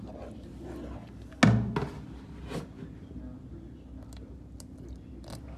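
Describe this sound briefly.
A black spoon stirring thick soup in a stainless steel pot: wet sloshing with scattered light knocks and scrapes of the spoon against the pot.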